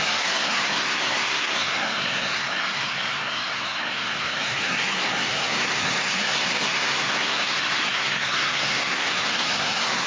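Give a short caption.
Cars passing on a slushy, snow-covered road.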